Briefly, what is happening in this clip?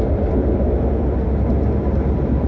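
Tram running along the track: a steady rumble of wheels and running gear, with a faint steady whine and a few light clicks.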